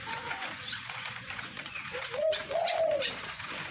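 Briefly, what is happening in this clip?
Birds calling outdoors: scattered short, high, rising chirps.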